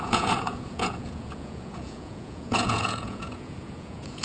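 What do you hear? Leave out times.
Bicycle being wheeled and stopped, its frame and parts rattling and clicking.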